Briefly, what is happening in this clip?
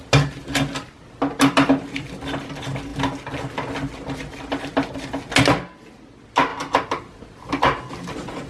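Phillips screwdriver working the CPU cooler's mounting screws out of a workstation: a run of small scratchy clicks and ticks of metal on metal.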